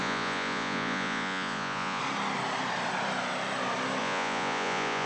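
Super stock pulling tractor's turbocharged engine running flat out under load during a pull: a loud, steady, dense engine noise with a faint pitch that slowly falls.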